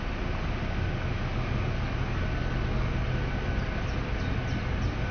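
A steady low rumble, with a small bird chirping in short, quick, falling notes from about three and a half seconds in.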